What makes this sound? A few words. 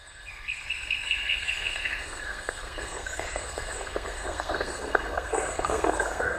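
animal chorus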